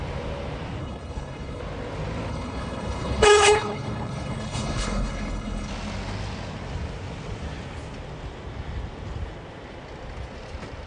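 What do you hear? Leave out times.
A heavy truck's diesel engine running steadily.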